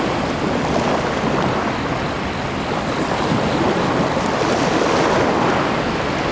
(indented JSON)
{
  "title": "Jiayo, Koto island - sound of the waves",
  "date": "2014-10-28 20:49:00",
  "description": "At the beach, sound of the waves\nZoom H2n MS +XY",
  "latitude": "22.06",
  "longitude": "121.51",
  "altitude": "6",
  "timezone": "Asia/Taipei"
}